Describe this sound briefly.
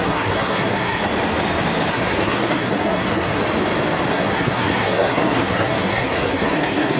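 A freight train of tank cars rolling past on the rails with a steady, dense rumble of wheels and cars.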